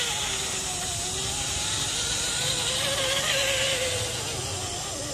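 Electric motor and drivetrain of a radio-controlled crawler truck whining, the pitch slowly wandering up and down as the throttle changes, over a steady hiss.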